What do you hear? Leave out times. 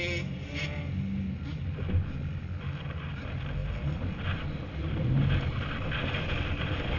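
Lifted 2007 Chevy Avalanche's V8 running steadily through a Flowmaster exhaust as the truck drives on sand, heard from a camera on the hood.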